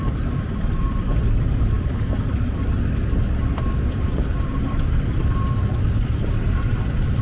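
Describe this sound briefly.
Steady low rumble of distant city traffic.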